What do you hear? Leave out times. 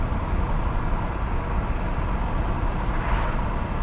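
Steady road noise of a moving car, heard from inside it: tyre and wind noise over a low rumble.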